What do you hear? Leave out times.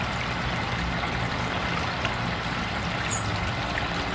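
Water trickling and splashing steadily down a small artificial backyard stream, over a low steady hum. A few brief high chirps come through the water sound.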